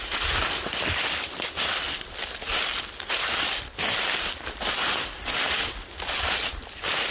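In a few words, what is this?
footsteps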